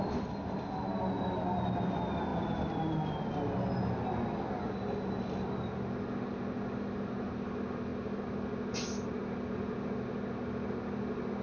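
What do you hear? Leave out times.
Inside a Solaris Urbino 18 III articulated diesel bus.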